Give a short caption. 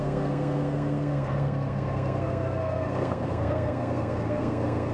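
Suzuki GW250 Inazuma's 248 cc parallel-twin engine running under way in town traffic, heard from the bike with road and wind noise. The engine note stays steady.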